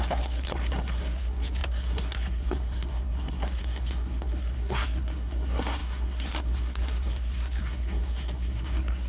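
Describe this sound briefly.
Stretch-wrapped, glue-wet wood laminations being bent over a stem form and clamped down with bar clamps: crinkling plastic and scattered clicks and knocks of the clamps being set and tightened. A steady low hum runs underneath.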